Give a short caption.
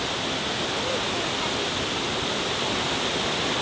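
Waterfall pouring steadily: a constant, even rush of falling water.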